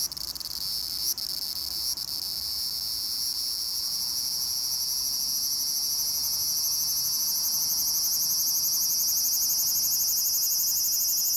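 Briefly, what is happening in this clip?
Large brown cicada (aburazemi) singing at close range.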